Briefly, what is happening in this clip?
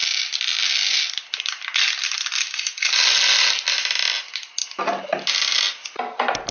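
Plastic packaging crinkling and rustling as the parts of a flat-pack desk riser and a bag of metal screws are unwrapped.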